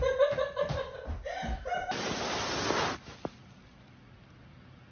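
A person laughing over thumps of feet on a wooden floor, then about a second of loud rushing noise that cuts off, leaving a low background.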